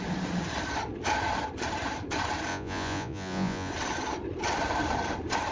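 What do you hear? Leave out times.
Turning tool cutting a large spinning wood blank on a BURT wood lathe: a continuous rasping hiss of shavings tearing away, broken many times by brief gaps as the tool comes off the cut.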